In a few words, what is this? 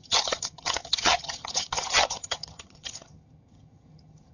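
card pack wrapper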